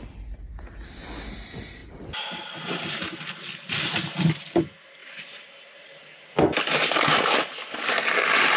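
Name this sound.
dog breathing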